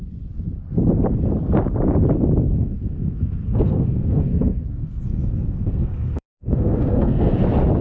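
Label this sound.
wind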